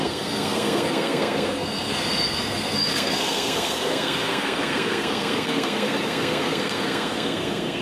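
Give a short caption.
Miele Blizzard CX1 bagless cylinder vacuum cleaner running on its minimum setting, its brush head worked over a deep-pile rug to suck up oats: a steady rush of suction with a high motor whine.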